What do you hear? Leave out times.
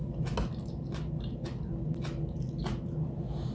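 Close eating sounds: chewing with small wet mouth clicks and chopsticks against dishes, over a steady low hum. Two sharper knocks.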